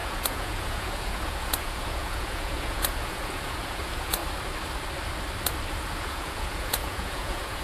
enscherange, rackesmillen, electric fence
At the mill stream close to a sheep field that is secured by an electric fence. The sound of the stream and the electric pulse of he fence.
Enscherange, Rackesmille, Elektrischer Zaun
Am Mühlenbach an einer Scahfsweide die mit einem elektrischen Zaun umgeben ist. Das Geräusch des fliessenden Wassers und des elektrischen Pulses des Zauns.
Au bord du ruisseau du moulin, a proximité d’un champ pour les moutons entouré d’une clôture électrique. Le son du courant et des impulsions électriques de la clôture.
Enscherange, Luxembourg, September 2011